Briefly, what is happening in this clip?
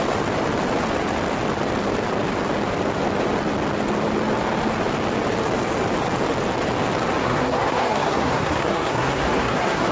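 Steady, loud rush of wind over a motorcycle-mounted camera at high speed, largely burying the Yamaha sport bike's engine, whose note can be heard faintly rising in pitch a few times as it pulls through the gears.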